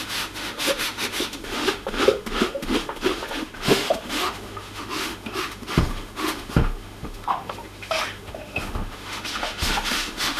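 Scouring sponge scrubbing a wet leather hiking boot, in quick repeated rubbing strokes, with a few dull knocks around the middle.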